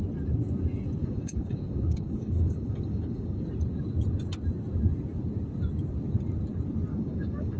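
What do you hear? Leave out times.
Airliner cabin noise on descent with the flaps extended: a steady low rumble of engines and airflow, with a few faint clicks.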